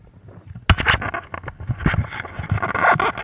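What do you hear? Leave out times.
Handling noise from the camera.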